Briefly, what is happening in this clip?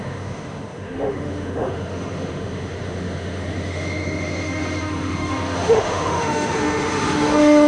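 Electric motor and propeller of an FMS PA-18 Super Cub 1700 mm RC plane on 4S power, flying overhead.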